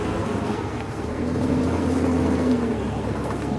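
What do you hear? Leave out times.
Engine of a loaded mulch blower truck running as it turns in off the road.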